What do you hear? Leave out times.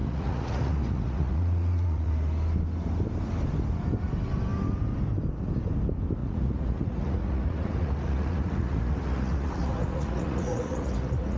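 Downtown street traffic heard from a moving bicycle, with wind rumbling on the microphone.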